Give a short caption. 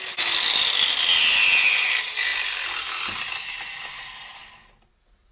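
Angle grinder grinding the steel rail of a chainsaw bar clamped in a vise, taking the top of the rail off at an angle to imitate a worn bar.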